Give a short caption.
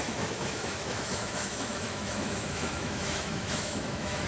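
Freight train of flatcars loaded with trash containers rolling past close by: a steady rumble of steel wheels on rail, with rapid clicks as the wheels cross rail joints.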